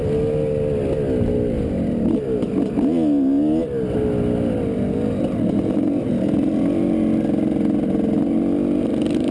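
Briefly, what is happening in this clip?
Mini bike engine running hard under racing load. The revs drop and climb again several times as the throttle is eased and reopened.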